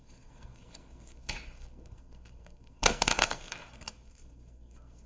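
Rustling and crinkling handling noise, with one faint rustle and then a louder crackly burst about three seconds in lasting about half a second.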